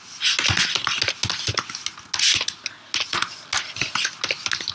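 Typing on a computer keyboard: a string of quick, irregular key clicks as a short name is typed in.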